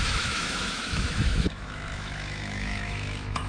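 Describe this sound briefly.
Bacon sizzling in a frying pan on a portable gas camp stove.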